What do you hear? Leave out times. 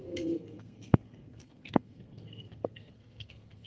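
Kittens chewing fish: scattered small clicks and crunches.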